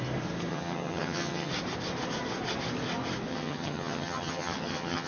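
Rapid, repeated rubbing strokes of a cloth pressed along the edge of a glued paper-covered pasteboard book cover, smoothing the cover down onto the board.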